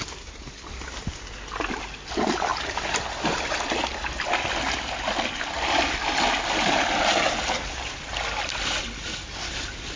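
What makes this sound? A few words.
water splashing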